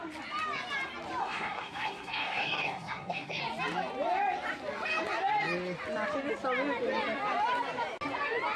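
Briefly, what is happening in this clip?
A crowd of children chattering and shouting over one another, many high voices at once.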